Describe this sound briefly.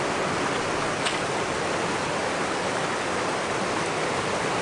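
Steady rush of the Green River running over rapids.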